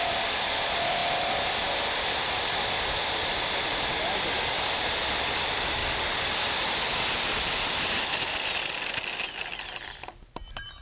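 Electric drill running steadily as its bit bores through a panel for about eight seconds, then easing off into uneven, intermittent whirring near the end.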